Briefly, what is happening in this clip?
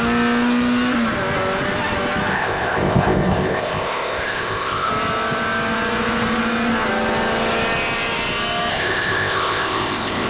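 Classic Mini's four-cylinder A-series engine racing at high revs, heard from inside the cabin.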